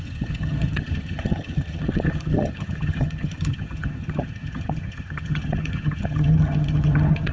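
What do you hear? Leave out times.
Water sloshing and gurgling with many irregular clicks and low knocks.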